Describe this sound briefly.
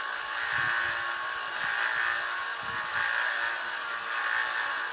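Small electric belt grinder running steadily, its 240-grit abrasive belt grinding the edge bevel of a steel longsword as the blade is worked back and forth across it at a fixed angle.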